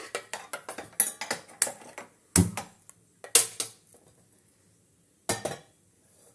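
Stainless steel cookware clattering: a quick run of light taps and clinks, then three louder metallic knocks spaced about a second apart.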